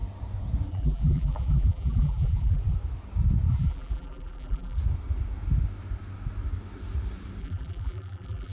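An insect chirps in short trains of rapid high-pitched pulses, in three bursts with gaps between them. Low rumbling buffets hit the microphone, strongest in the first half. A single brief click sounds near the end.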